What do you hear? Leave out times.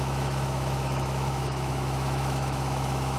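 Freshly rebuilt 1641 cc VW Type 1 air-cooled flat-four running on a bench stand at a steady idle.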